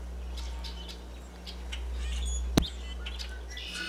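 A steady low hum with faint bird-like chirps over it, broken by one sharp click a little under three seconds in. Near the end, several high held tones start together, as a chord might.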